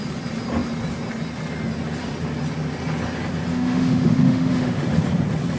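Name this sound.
car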